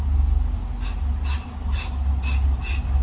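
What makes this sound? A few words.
pencil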